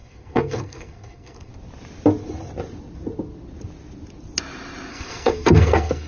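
Metal clanks and knocks from a top-loading washing machine's drum flaps and lid being handled and shut, the loudest in the second half. A steady hiss sets in about halfway through as the firecracker's fuse burns.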